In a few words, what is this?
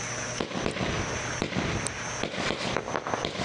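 firework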